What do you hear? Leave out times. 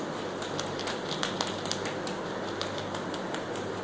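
Rabbits chewing dry corn husk.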